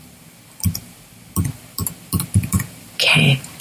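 Computer keyboard keys being typed: about seven separate keystroke clicks, unevenly spaced, starting about a second in.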